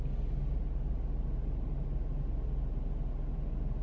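A car engine running with a steady low rumble, heard from inside the cabin.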